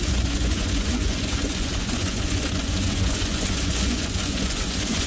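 Car cabin noise while driving through a heavy rainstorm: a steady low rumble of engine and road, under a constant hiss of rain and tyres on the wet road.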